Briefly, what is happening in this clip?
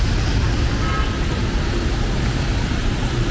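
City street traffic: a steady rumble and hiss of vehicles passing on the road.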